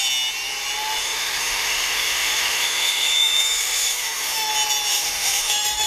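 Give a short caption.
Electric angle grinder with an abrasive sanding disc grinding the steel of a knife's guard and blade. Its whine wavers in pitch as the disc is pressed against the metal.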